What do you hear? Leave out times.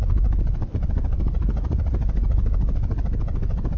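Small electric motor spinning the plastic propeller of a homemade matchbox toy helicopter, heard as a loud, steady low rumble.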